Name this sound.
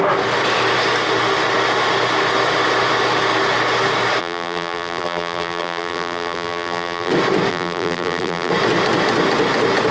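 lathe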